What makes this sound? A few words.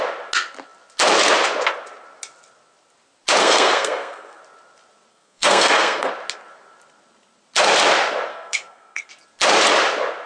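rifle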